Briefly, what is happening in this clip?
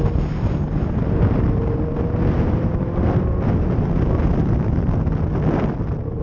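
Motorcycle at highway speed: steady, loud wind rush over the microphone under a steady low engine hum, with an engine note that climbs in slow rises again and again.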